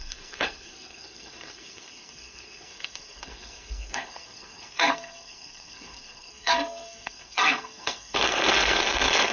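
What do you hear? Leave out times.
Metal spatula and ladle clinking sharply against a wok about a dozen times, over a steady trilling of crickets and other night insects.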